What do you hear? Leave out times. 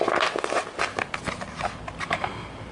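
Plastic and foil-laminate ration pouches crinkling as they are handled and turned over.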